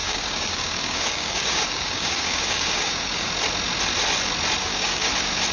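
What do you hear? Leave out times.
Audi A3 gearbox turning with the engine running.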